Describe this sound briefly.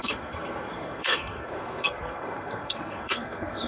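Metal spoon and fork clinking and tapping against ceramic plates in scattered sharp clicks, sometimes several in quick succession.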